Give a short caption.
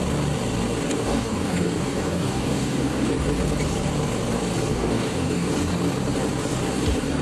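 Backhoe loader's diesel engine running steadily, heard from the operator's seat.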